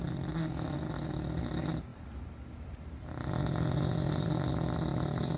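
Bulldog snoring in its sleep: a long snore fading out about one and a half seconds in, a short pause, then another long snore starting about three seconds in.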